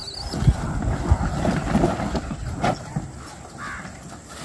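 A plastic bag of food rustling and crinkling in hand as it is opened, with scattered short knocks and scuffs.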